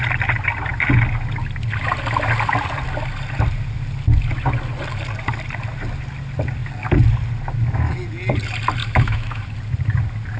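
Kayak on the water heard through a GoPro's waterproof housing: a steady, muffled low rumble of water and wind on the hull, with scattered knocks from paddling, the loudest about four seconds in.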